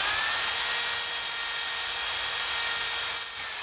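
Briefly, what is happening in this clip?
Bosch GSB 501 electric drill boring a metal bit into an oiled steel drawer slide, in two runs.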